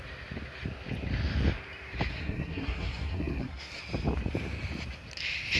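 Wind buffeting a phone's microphone in uneven low rumbling gusts.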